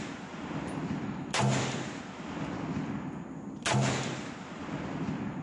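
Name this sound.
rifle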